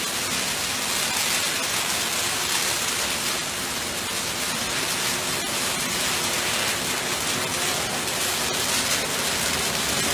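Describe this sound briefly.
Christmas tree fire burning: a steady rushing noise with faint crackles.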